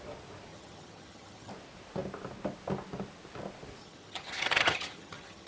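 Pages of a large hardcover photo album being handled: a few soft rustles of fingers on the paper, then a page lifted and turned with a loud papery swish about four and a half seconds in, and another rustle starting right at the end.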